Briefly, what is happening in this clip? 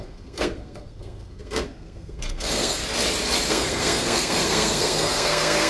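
A string of sharp metallic clicks and clacks from a steel door's multi-point lock being worked with key and handle.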